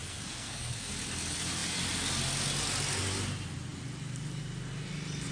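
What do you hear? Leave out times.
A motor vehicle engine running.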